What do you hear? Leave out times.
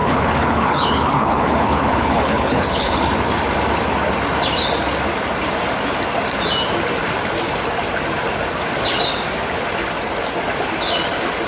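Shallow creek water running steadily over rocks.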